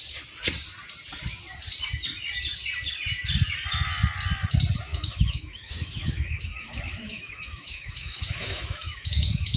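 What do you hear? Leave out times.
Small birds chirping and tweeting on and off throughout, with scattered sharp clicks.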